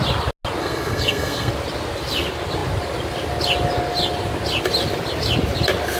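Small birds chirping repeatedly, short quick descending chirps, faint under an outdoor background hiss. There is a single sharp click about six seconds in.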